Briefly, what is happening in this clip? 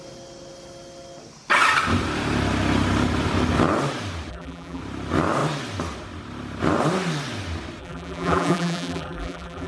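Kawasaki ZRX1200 DAEG's inline-four engine.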